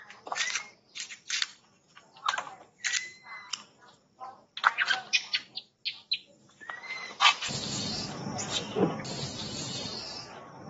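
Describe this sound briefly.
Short, high-pitched chirps and squeaks come one after another, each sweeping quickly down in pitch.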